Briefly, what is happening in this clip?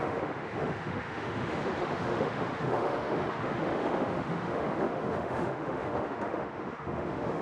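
F/A-18F Super Hornet's twin General Electric F414 turbofans running at taxi power.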